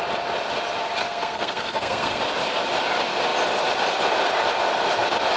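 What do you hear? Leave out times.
Sangi Railway Hokusei Line narrow-gauge electric train running along the track.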